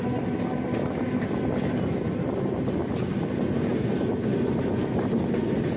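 Kolkata suburban electric local train running along the track, heard from its open doorway: a steady loud rumble of wheels on rails with a steady hum running through it.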